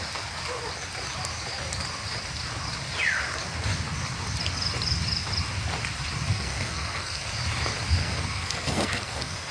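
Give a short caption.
Rural outdoor ambience: a high insect buzz that pulses in and out.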